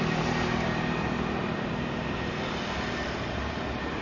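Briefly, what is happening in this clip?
Airbus A330 jet engines at takeoff thrust as the airliner rolls down the runway and lifts off.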